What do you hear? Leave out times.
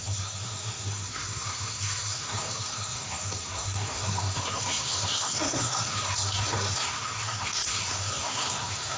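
Water chestnut flour puris deep-frying in hot oil in a wok: a steady sizzle with crackling.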